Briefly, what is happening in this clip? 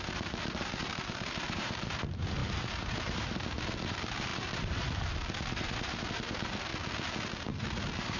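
Fireworks display: a dense, continuous barrage of crackling and bangs, many small reports packed together without a break.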